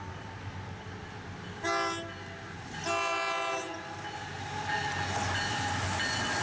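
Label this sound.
train horn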